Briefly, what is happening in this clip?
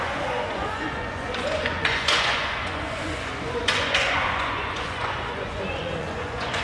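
Ice hockey rink ambience: background voices of spectators with occasional shouts, and scattered sharp clacks of sticks and puck striking the ice and boards.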